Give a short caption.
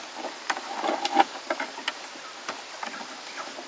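Water splashing and light knocks around a small boat on the water.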